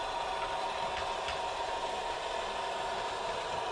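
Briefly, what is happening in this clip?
An ESU sound decoder in an H0 model of a DB class 704 tower railcar plays its diesel engine sound through the model's small loudspeaker as the model drives. The sound runs steadily.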